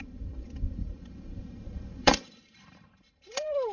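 A single shot from a 12-gauge pump-action shotgun, a sharp crack a little over two seconds in, over low wind rumble. Near the end comes a short pitched sound that rises and then falls.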